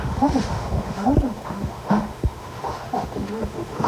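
A border collie puppy moving about on a quilted nylon blanket, with a few short rising-and-falling vocal sounds in the first second and a half and two sharp knocks around the two-second mark.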